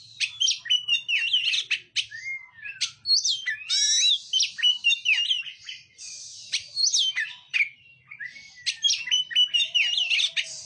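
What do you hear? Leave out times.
Oriental magpie-robin singing loudly.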